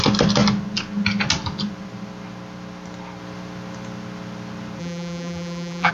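Computer keyboard keystrokes, a quick run of about a dozen taps over the first two seconds, then a single click about six seconds in.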